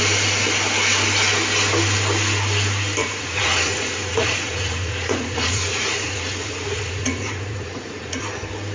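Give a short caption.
Ground tomato purée hitting hot oil and spices in a kadhai: a loud sizzle that starts suddenly and slowly dies down as it is stirred. A steel spoon scrapes and clicks against the pan now and then.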